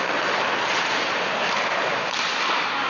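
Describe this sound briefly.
Hockey skates scraping and carving on rink ice.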